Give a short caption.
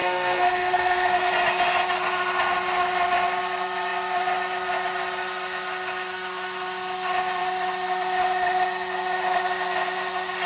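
CNC router's 2.2 kW high-speed spindle milling aluminium with a 6 mm two-flute endmill.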